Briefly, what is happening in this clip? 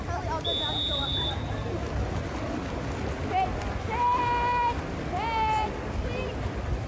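Shouting voices from the poolside over the splashing of water polo players swimming.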